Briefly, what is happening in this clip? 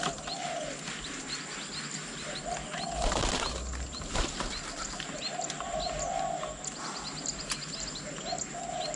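Doves cooing over and over in short phrases, with a thin steady high tone behind. Late on, a sudden loud burst of flapping wings, spotted doves taking off from or landing on the bird table.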